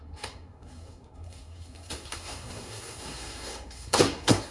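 A knife cutting open a large cardboard shipping box, the blade scraping and rasping through the cardboard, with two short, louder rasps about four seconds in.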